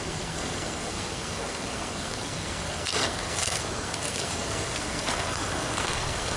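A clear plastic bag crinkling in two sharp bursts a little over two and a half seconds in, about half a second apart, then a few lighter rustles, over a steady faint outdoor hiss.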